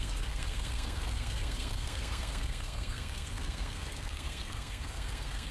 haan, neustrasse, itterbrücke
kleine talidylle - plätschern der itter - vogel zwitschern - im hintergrund verkehr und flugzeuge, fussgänger gehen über holzbrücke
- soundmap nrw
project: social ambiences/ listen to the people - in & outdoor nearfield recordings